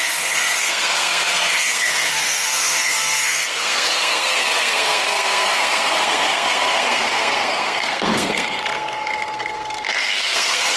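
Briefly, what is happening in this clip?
Power tools working metal in a run of cut-together clips: an angle grinder and a drill or die grinder with a bit, each with a steady motor whine, grinding against the metal spear tip.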